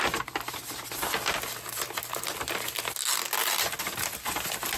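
Brown kraft paper wrapping being unfolded and pulled back by hand, crinkling and rustling unevenly, with a louder stretch of crinkling about three seconds in.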